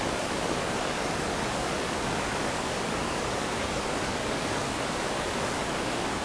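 Steady, even rushing hiss, with two faint ticks near the end.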